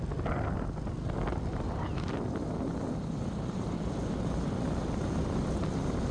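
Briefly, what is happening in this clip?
Wind rushing over the microphone and road noise from a moving vehicle, a steady low rush.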